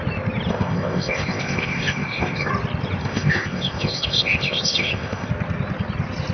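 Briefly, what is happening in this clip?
8 hp single-cylinder diesel pump-set engine running steadily, a rapid low thudding beat, while small birds chirp now and then.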